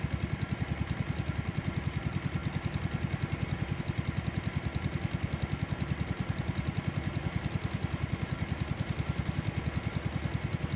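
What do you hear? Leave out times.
Kubota rice combine harvester's diesel engine running steadily at close range, with a fast, even beat.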